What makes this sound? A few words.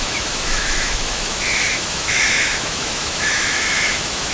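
bird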